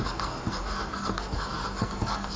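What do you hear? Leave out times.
A pencil writing on paper.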